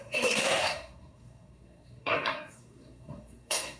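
Ice cubes clattering into a metal cocktail shaker tin: a loud rattle about half a second in and a smaller one near the middle, then a sharp metallic clink near the end as the shaker is handled.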